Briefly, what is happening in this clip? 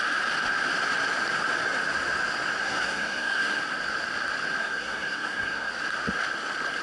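Whitewater rapids rushing steadily around a kayak, slowly growing quieter across the stretch.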